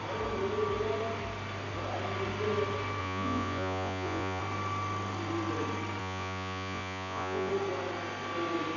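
Electric-powered scale RC model of a Boeing-Vertol CH-47 Chinook hovering, its two rotors making a steady low hum with a thin, even whine from the electric motors.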